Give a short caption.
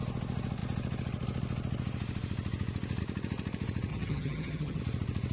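Stationary engine running a large circular saw blade that rips a waru log into planks: a steady engine drone under the noise of the blade cutting wood.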